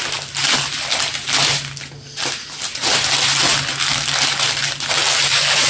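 Crinkling of small plastic bags of diamond-painting beads being handled, in irregular bursts with a short lull about two seconds in.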